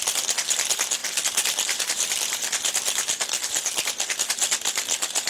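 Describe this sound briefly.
A few separate clinks.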